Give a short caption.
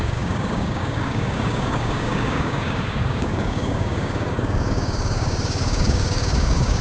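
A vehicle driving.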